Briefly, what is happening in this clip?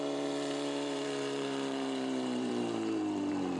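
Portable fire pump's engine running hard under load as it feeds the attack hoses.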